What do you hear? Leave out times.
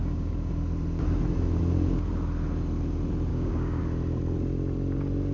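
BMW R nineT's boxer twin with an Akrapovic full exhaust, heard from the rider's seat while cruising.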